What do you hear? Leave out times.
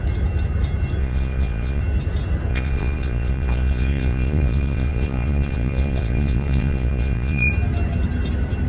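Pere Marquette 1225's excursion train rolling along the track with a steady low rumble.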